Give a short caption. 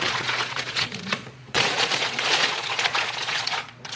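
Wrapping crinkling and crackling in irregular handfuls as it is pressed and crimped around a rack of pork ribs to seal it airtight for the smoker, with a few short pauses.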